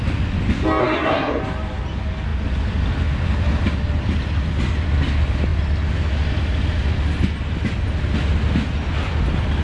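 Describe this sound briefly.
Freight train rolling by.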